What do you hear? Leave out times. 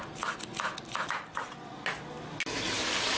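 Knife slicing green chillies on a cutting board.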